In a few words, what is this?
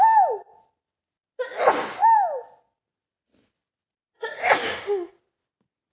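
sneeze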